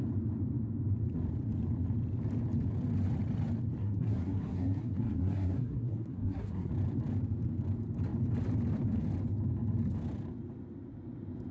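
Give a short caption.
Inside a moving Ford Transit minibus: steady low engine and road rumble.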